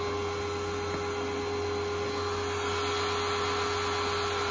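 Pressure washer running with a steady mechanical hum that holds one constant tone, getting slightly louder about three seconds in.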